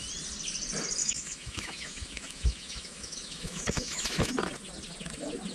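Birds chirping with quick high rising and falling calls and a short trill, over quiet outdoor ambience. A few sharp clicks come through, the two loudest about half a second apart a little past the middle.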